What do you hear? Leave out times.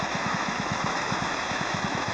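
Fireworks crackling densely and without a break.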